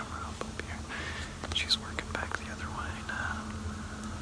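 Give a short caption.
A man whispering close to the microphone in short phrases.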